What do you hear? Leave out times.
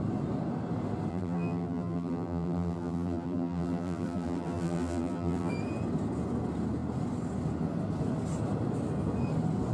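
Freight train cars rolling past: a steady rumble of steel wheels on rail, with clicking over the rail joints and a few brief high wheel squeaks.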